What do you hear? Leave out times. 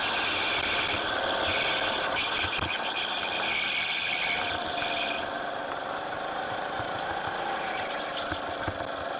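Rental go-kart's engine running under load, recorded onboard, its pitch slowly rising and falling as the revs build on the straights and drop into the corners.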